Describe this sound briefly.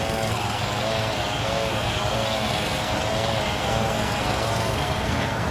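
A small engine running steadily.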